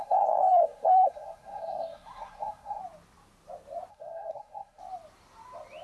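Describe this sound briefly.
Spotted dove (a decoy male) giving its urging call, meant to lure wild doves.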